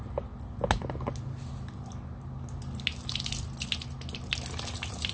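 Water pouring out of a plastic water bottle and splashing onto concrete, with a dense patter from about two and a half seconds in. A few sharp clicks of the plastic bottle being handled come about half a second in.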